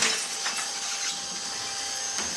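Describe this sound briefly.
Electric refuse truck's automated side-loader arm at work: a steady electric whine, with tones that glide up and down as the arm lifts and lowers, and repeated clunks and bangs as recycling carts are gripped, tipped into the hopper and set down.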